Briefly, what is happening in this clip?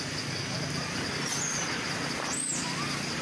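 Steady, pulsing insect drone.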